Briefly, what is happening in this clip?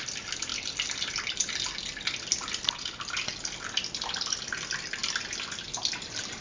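Water running and splashing down a rock face inside a basement.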